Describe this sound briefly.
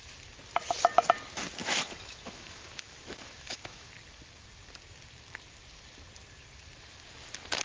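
Scrambled eggs and hash browns sizzling in a cast-iron skillet over a campfire while a wooden spatula stirs and scrapes through them.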